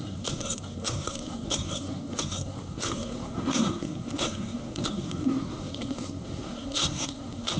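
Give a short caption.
Grass stems being cut by hand with a blade close to the ground.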